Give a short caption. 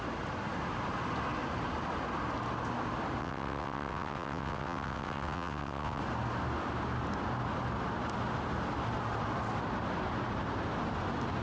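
Low, steady drone of approaching diesel locomotives, slowly growing louder.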